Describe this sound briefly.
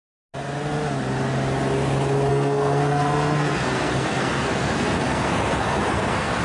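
Road traffic at an intersection.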